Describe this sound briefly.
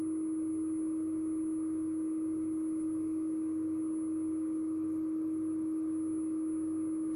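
Steady 315 Hz sine test tone from a reference cassette played back on a Nakamichi CR-4 tape deck, a fainter 10 kHz test tone above it, used as the reference for setting the playback head azimuth.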